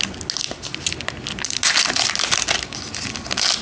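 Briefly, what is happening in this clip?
Foil wrapper of a Contenders football card pack being torn open and crumpled by hand, in clusters of crinkling.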